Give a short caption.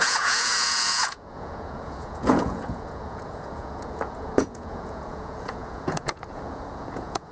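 Cordless drill spinning a socket to back out the bolts on a furnace blower housing's motor mount.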